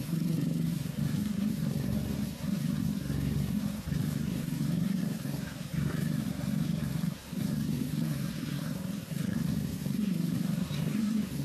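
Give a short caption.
A cat purring softly and steadily, the purr swelling and easing with each breath.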